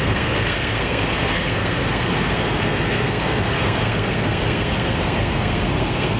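WDM-3D diesel-electric locomotive running light past at close range: steady loud engine and running noise with the clatter of its wheels on the rails.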